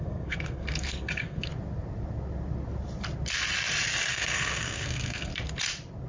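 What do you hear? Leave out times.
Diecast metal model cars handled in the hands: many small clicks and taps as their opening doors are worked and the cars knock against each other.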